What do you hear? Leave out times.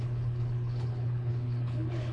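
A steady low hum throughout, with faint small clicks and rustles of cable connectors being handled and plugged in inside a desktop computer case.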